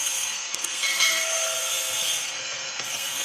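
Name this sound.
metal rubbing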